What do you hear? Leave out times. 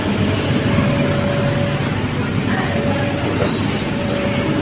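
Steady room hum with a faint even tone through most of it, and distant voices in a large hall.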